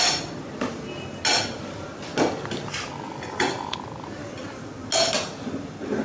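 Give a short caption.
A spoon clinking against a bowl.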